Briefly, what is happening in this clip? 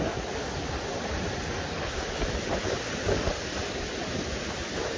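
Steady rushing of Baltic Sea surf and wind, with wind rumbling on the microphone.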